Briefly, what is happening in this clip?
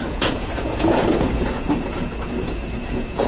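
A sack being rummaged through by hand.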